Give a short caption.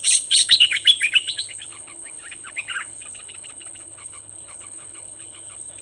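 Bulbul singing short bursts of quick, chattering notes several times, with long gaps between them. A steady high insect drone continues underneath.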